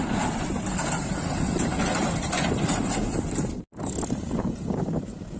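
Heavy diesel engines of tractors and a backhoe loader running under load, with the sound cutting out for an instant about three and a half seconds in and growing louder near the end.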